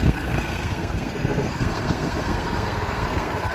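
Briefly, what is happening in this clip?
John Deere four-wheel-drive tractor's diesel engine running under load while its Bull front loader digs and lifts sand.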